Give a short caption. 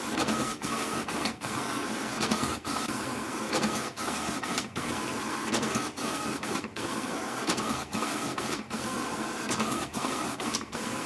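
Printer running a print job.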